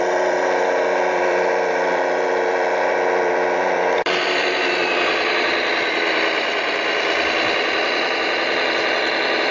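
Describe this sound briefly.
Radio-controlled model trucks driving in mud: a steady mechanical whine from their electric drive motors and gearboxes.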